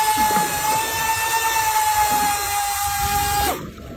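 Electric deep-drop fishing reel winding in line with a fish on, a steady high-pitched motor whine that stops suddenly near the end.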